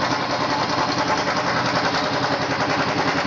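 Royal Enfield single-cylinder four-stroke engine idling steadily with an even pulse, running on a rich mixture with the choke open.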